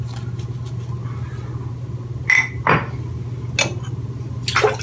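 A metal safety razor clinking against a hard surface: four sharp clinks, the first two close together and loudest about two and a half seconds in, then two more about a second apart, over a steady low hum.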